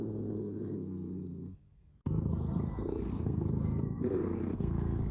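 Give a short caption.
Cat purring loudly with a steady, deep, engine-like rumble.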